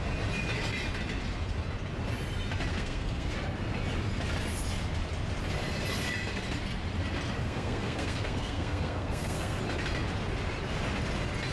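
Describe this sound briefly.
Double-stack intermodal well cars of a long freight train rolling past at close range: a steady heavy rumble of steel wheels on rail, with scattered clanks and clacks from the wheels and cars.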